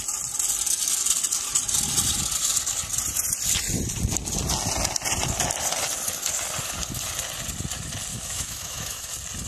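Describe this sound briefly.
Wind buffeting the microphone, with a gusty, uneven rumble and a steady hiss.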